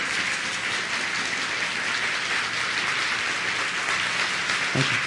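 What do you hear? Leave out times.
Audience applauding and cheering.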